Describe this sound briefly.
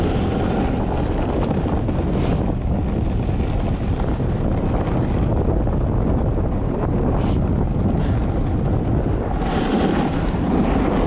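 Wind rushing over the microphone during a fast snowboard descent, with the board sliding over packed piste snow.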